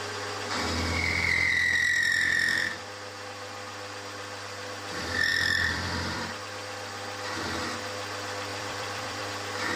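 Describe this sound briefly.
Milling machine running steadily while an end mill cuts a crankshaft web clamped on a rotary table. The cut comes in four bouts.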